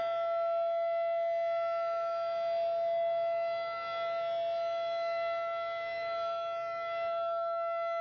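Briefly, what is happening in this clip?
Federal Signal 2001-DC rotating siren sounding its steady alert tone, one held pitch that swells and fades as the horn turns.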